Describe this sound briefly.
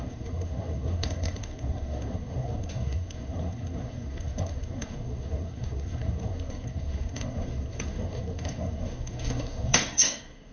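Wood fire burning in a wood stove: a steady low roar full of small crackles and ticks. Loud pops stand out.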